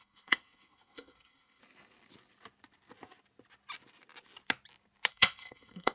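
Plastic visor being fitted onto the side pivot of an Icon Variant Pro motorcycle helmet: scattered light plastic clicks and taps, then a few sharper snaps about four and a half to five and a half seconds in, the loudest about five seconds in.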